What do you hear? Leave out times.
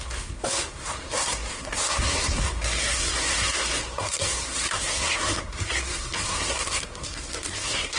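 Hands kneading slime packed with foam beads: dense, continuous crunching and crackling.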